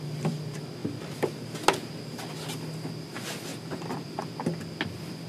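Handling noise as an acoustic guitar is picked up and moved: scattered knocks, taps and rustles, with one sharper knock about one and a half seconds in, over a steady high-pitched whine.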